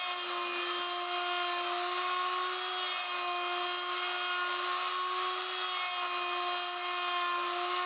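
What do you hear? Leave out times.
Homemade copy milling machine running, its cutter milling a wooden lure blank.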